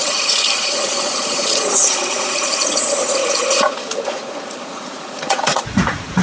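Kitchen faucet running while hands are washed under it: a steady hiss of water that stops with a click about three and a half seconds in, followed by a few faint knocks.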